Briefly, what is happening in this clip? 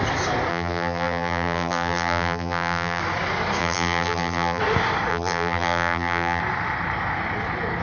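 Steady noise of a railway yard, with voices murmuring in the background and a few faint clicks.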